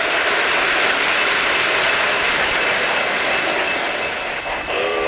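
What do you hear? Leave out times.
Three-rail O-scale model train rolling along the track with a steady rushing wheel noise.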